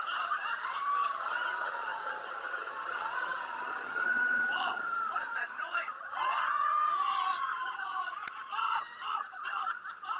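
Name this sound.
screaming people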